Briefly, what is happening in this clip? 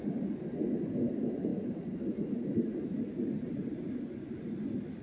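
Thunder.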